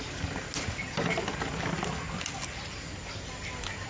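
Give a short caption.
Lychees being pulled off their branches by hand: small stems and dry twigs snap and crackle.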